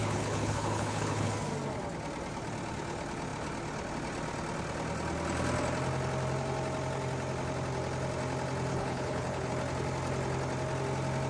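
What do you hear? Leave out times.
Tractor engine idling steadily, its note stepping to a different pitch several times.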